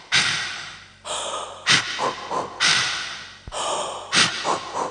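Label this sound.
breathing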